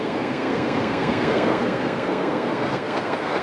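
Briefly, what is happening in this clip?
Rhaetian Railway passenger train passing.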